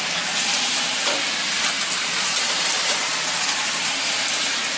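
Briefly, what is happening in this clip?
Steady rain of a thunderstorm falling, with many sharp taps of single drops.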